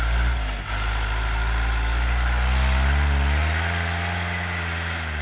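UAZ-469 off-road vehicle's engine revving under load as it works to drive free of deep snow. The engine note climbs about three seconds in, holds, and dips briefly near the end.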